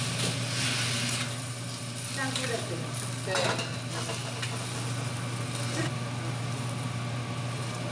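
Vegetables stir-frying in a wok on a gas burner: a steady sizzle, with a metal spatula scraping and knocking against the wok as they are tossed. A steady low hum runs underneath.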